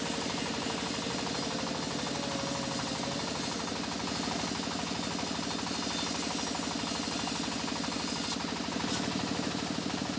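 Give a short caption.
Sawmill band saw ripping a mahogany log lengthwise into a board: a loud, steady machine noise with a low hum and a fast, even pulsing that holds the whole time.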